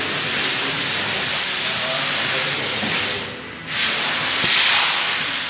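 Steady, fairly loud hiss, like air or spray noise, that drops out for about half a second around three seconds in and then resumes, with a single sharp click just before four and a half seconds in.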